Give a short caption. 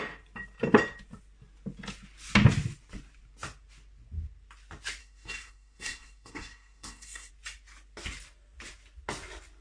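Kitchenware being handled: a run of knocks and clinks.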